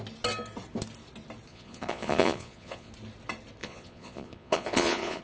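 A metal spoon stirring and scraping dry-roasted whole spices (coriander seeds, cumin, peppercorns, dried red chillies) around a shallow metal pan, the seeds rattling in a few separate strokes. A louder metal clatter comes about five seconds in.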